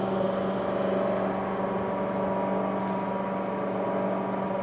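LG microwave oven running with its outer cover off, a steady hum and whir from its fan and high-voltage transformer, which has 120 V across it. The oven runs but does not heat: the water inside stays cold.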